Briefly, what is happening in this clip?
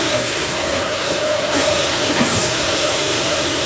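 Canister vacuum cleaner running with a steady whine, its suction noise rising and falling as pleated dress fabric is drawn into the hose.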